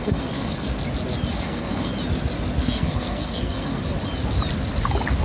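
Small animals calling in the open: an even train of short, high chirps, about five a second, stopping near the end, with a few scattered single high chirps, over a low rumble.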